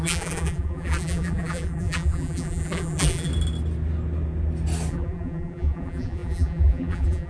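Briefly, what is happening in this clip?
Scattered light clicks and knocks.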